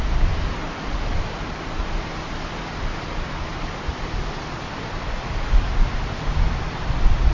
Windy soundscape, on the side of the Transfagarasan road, second highest highway in Romania
15 July 2011, 13:00